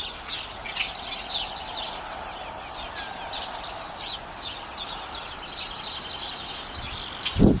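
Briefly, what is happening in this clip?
House sparrows chirping: a steady chatter of many short, high chirps in quick succession.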